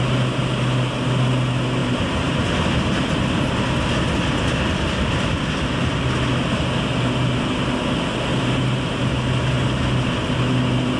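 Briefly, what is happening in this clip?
Peat loading plant machinery running: conveyor belts, hopper and their drives give a steady loud mechanical noise.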